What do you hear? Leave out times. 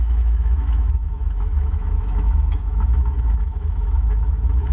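ATV engine running while riding, over a heavy, constant low rumble.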